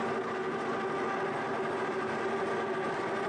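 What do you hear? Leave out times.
Milling machine running a face mill across the flange of a cast iron exhaust manifold, resurfacing the warped mounting face: a steady machining hum with several held tones, unbroken throughout.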